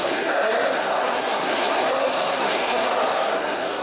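Indistinct chatter of many voices, echoing in a large sports hall.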